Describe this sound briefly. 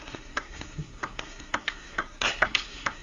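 Table tennis rally.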